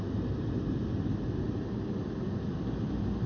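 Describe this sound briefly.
Road and engine noise inside a moving van's cabin: a steady low rumble.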